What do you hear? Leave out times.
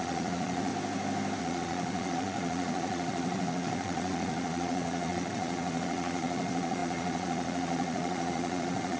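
Hotpoint NSWM 843C washing machine's inverter motor and drum running through its wash cycle with a full load, a steady machine hum with several constant tones that does not pause or change.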